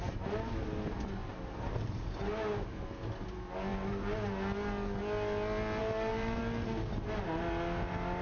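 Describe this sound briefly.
A Spec Miata's four-cylinder engine heard from inside the cockpit, pulling at full throttle with its pitch climbing slowly.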